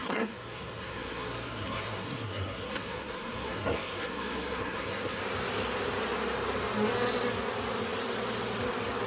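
Honeybees buzzing in a steady hum around an open hive box while frames are worked. A sharp knock stands out just after the start.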